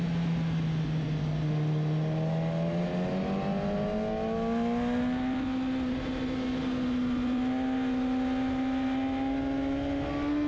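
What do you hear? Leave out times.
BMW S1000RR inline-four engine heard onboard at track pace.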